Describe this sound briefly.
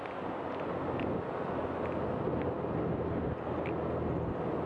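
Motorcycle engine running under way, with road and wind noise.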